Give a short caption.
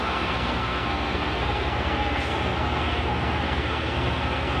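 Railroad train on the move.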